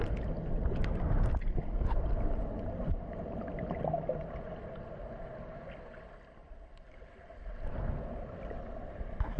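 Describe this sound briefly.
Water rushing and sloshing around a waterproof action camera riding down an enclosed water slide, with scattered sharp knocks and bumps against the camera.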